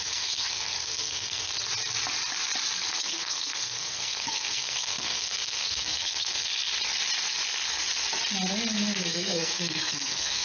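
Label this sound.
frying food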